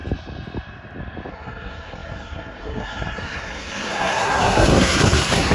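Turbine engine of a large radio-controlled J-10 model jet flying past: a jet whine that grows louder, peaks about five seconds in and drops in pitch as the jet passes.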